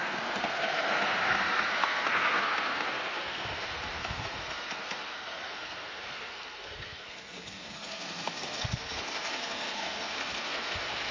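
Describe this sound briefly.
Regner live-steam model of the Saxon VII K narrow-gauge locomotive running with its wagons along a garden-railway track.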